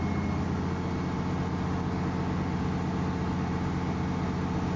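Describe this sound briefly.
Mobile crane's diesel engine running steadily while it holds and turns a steel boat hull.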